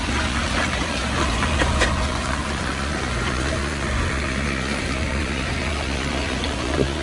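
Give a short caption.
Heavy diesel engine of earthmoving machinery running continuously.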